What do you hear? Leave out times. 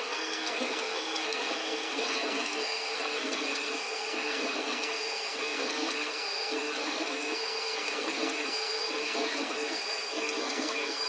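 FDM 3D printer running a print: its stepper motors whine in steady tones that switch on and off as the print head moves.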